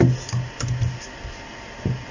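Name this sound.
keyboard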